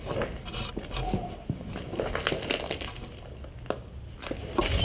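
Footsteps and gear rustling, with irregular crunches and scrapes of boots on grit and broken rubble on concrete steps.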